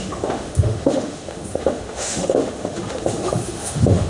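Irregular knocks and bumps of people sitting down at a table set with microphones: chairs moving and the table and microphones being jostled.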